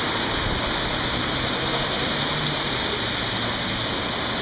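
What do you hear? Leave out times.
Automatic car wash running: a steady rush of water spraying over a foam-covered car while the rotating brushes scrub it.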